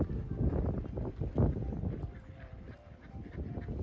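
A flock of waterfowl calling, short pitched calls from several birds, over a low rumble of wind on the microphone.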